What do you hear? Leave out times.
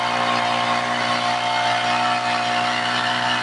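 Small petrol engine of a portable power sprayer running steadily at high speed, driving the pump that throws a long water jet.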